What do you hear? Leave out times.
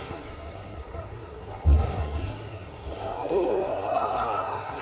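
Squash rally: repeated sharp knocks of rackets striking the ball and the ball hitting the court walls.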